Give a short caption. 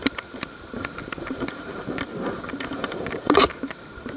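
Continuous light clicking and pattering of movement noise from a small camera carried along a paved path, over a faint steady whine.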